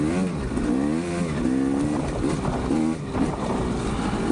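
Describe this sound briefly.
2020 KTM 300 XC two-stroke single-cylinder engine, fitted with throttle-body injection, revving up and down.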